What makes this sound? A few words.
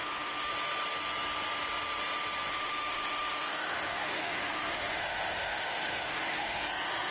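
hair dryer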